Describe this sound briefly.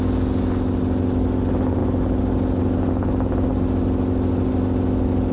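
Enstrom helicopter in cruise flight, heard inside the cockpit: the engine and rotor make a steady drone with several steady tones that holds an even level throughout.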